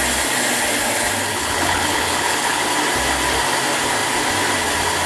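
Thermomix food processor's motor running steadily at speed 5, its blade beating eggs and sugar in the steel bowl: a loud, even whir with a steady whine.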